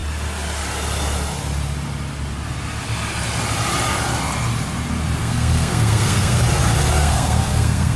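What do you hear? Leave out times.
Road traffic passing on the street.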